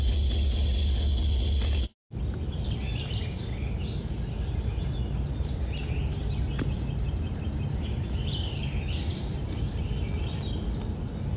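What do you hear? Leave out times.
Outdoor night ambience over a low steady rumble.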